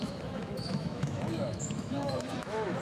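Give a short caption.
A basketball bouncing on a hardwood court with sharp, repeated knocks, amid indistinct voices of players and spectators, echoing in a large hall.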